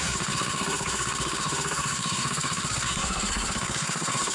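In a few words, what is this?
toy engine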